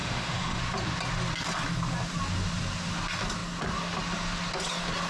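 Sliced carrots, sweet peppers and other vegetables sizzling in a frying pan while a spoon stirs them, with scattered clicks and scrapes of the spoon against the pan.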